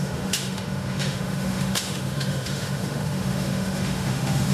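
Sliced onions frying in hot oil in a large steel kadai as they are tipped in and stirred, the metal spatula scraping and knocking against the pan several times over a steady low hum.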